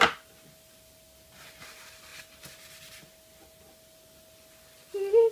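Two sharp plastic knocks as something is set on the drip tray of a Nescafé Dolce Gusto coffee machine, then a faint steady tone. About four and a half seconds in comes a brief pitched sound.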